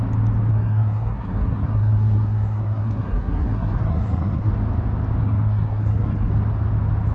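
Steady rush of flowing creek water over a riffle, with a low steady hum underneath.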